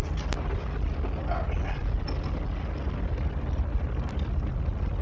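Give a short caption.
Fire burning.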